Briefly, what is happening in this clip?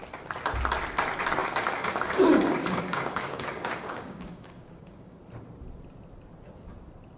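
Audience applauding.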